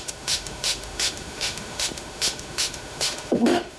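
Glass perfume bottle's pump atomizer sprayed over and over: a quick run of short hisses, about two or three a second. A brief voice sound comes near the end.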